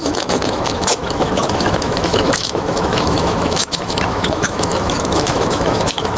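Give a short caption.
Close-miked eating of marinated prawns: wet sucking and chewing at the prawn heads and shells, with a dense run of small crackles and clicks as the shells are bitten and pulled apart by hand.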